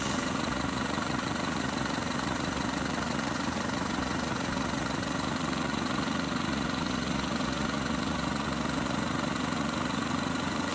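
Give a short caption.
Fuel-injected Daihatsu Taruna engine idling steadily, just restarted, while the loosened cam sensor is turned to set the ignition timing.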